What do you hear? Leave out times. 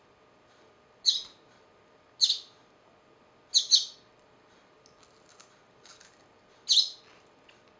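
A tame Eurasian tree sparrow chirping.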